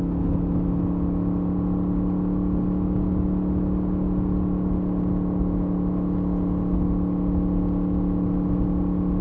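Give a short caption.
Honda VFR800A Interceptor's V4 engine and exhaust under way on the road.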